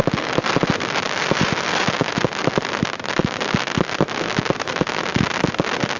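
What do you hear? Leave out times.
Fireworks display.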